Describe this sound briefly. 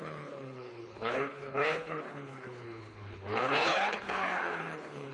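Subaru WRX STI's turbocharged flat-four revved through a Tomei Expreme titanium single-exit exhaust.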